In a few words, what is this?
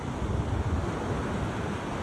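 ocean waves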